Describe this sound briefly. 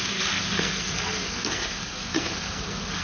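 Beef and pickled spinach sizzling in a hot steel wok.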